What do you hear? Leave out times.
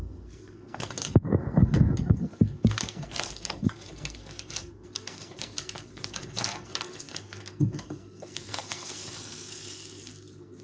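Vinegar poured from a bottle into a glass jar in a couple of goes, with glassy knocks and clinks of the jar and bottle against the glass plate and counter in between.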